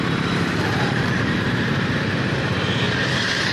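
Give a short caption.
Motorbike engine running with wind and the noise of surrounding street traffic.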